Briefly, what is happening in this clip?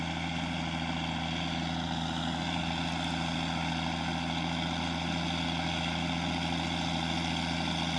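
Ford TW25's straight-piped six-cylinder turbo diesel engine running steadily under load, pulling a four-furrow plough through the field.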